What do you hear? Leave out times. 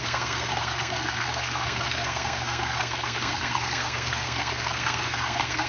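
Water pouring from a pipe outlet into a koi pond, splashing steadily onto the surface.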